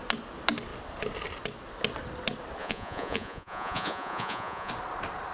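Hand hammer driving steel nails into an elm log, sharp metal-on-metal strikes about two a second. After a brief break about two-thirds of the way in, the strikes go on more faintly over a steady rushing background.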